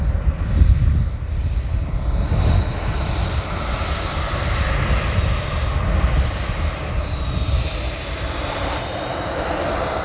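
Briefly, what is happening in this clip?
Small jet turbine (Jetman 160) of a large RC model jet running as it taxis: a high whistle that rises and falls with the throttle over a steady rushing hiss, growing louder as it comes close.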